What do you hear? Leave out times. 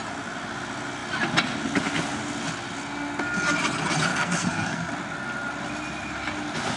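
Cat 312CL hydraulic excavator's diesel engine running steadily under load as it works a dirt pile, with repeated knocks and clatters from the bucket and short high-pitched tones coming and going.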